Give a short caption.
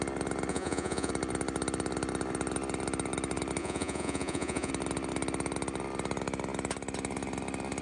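Gas-powered ice auger running at full throttle and boring through lake ice, with a rough grinding note.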